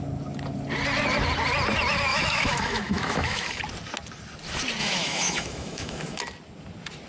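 A baitcasting reel's spool whirs with a wavering pitch for about two seconds during a cast. Two sharp clicks follow a few seconds apart as the reel is worked for the retrieve.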